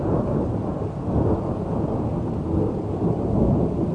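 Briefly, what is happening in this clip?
Thunder.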